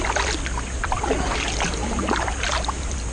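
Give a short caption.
Kayak paddle strokes.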